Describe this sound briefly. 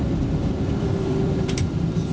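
Cabin noise of an Airbus A320 rolling along the runway after touchdown: a steady rumble from the engines and the wheels on the runway.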